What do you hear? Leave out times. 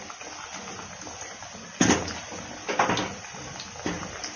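Batter-coated banana slices deep-frying in hot oil in a kadai: a steady sizzle and bubbling, with a few sharp knocks of a spatula against the pan.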